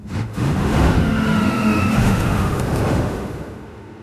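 A car engine revving up and down, with a high tyre squeal over the middle, the whole sound fading away near the end.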